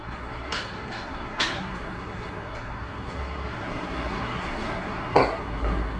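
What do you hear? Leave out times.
A few sharp knocks and clinks of small objects being handled and set down on an office desk, three of them distinct.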